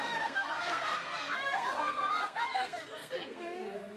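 Several people talking at once, voices overlapping.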